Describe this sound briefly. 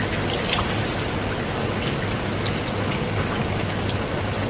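Steady rain falling on broad leaves and wet stone steps, with many single drops striking close by.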